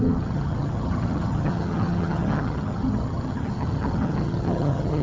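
Steady low electrical hum under an even hiss, with faint short high chirps repeating evenly, about twice a second.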